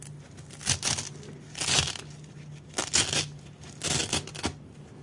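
Cloth hood of a soft latex mask rustling as it is handled and folded by hand, in about five short bursts of rubbing and crinkling.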